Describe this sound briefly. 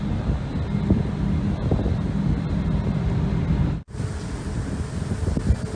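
Wind buffeting the microphone at a ship's rail, over the rush of sea water along the hull and an anti-piracy water-spray nozzle discharging over the side under test.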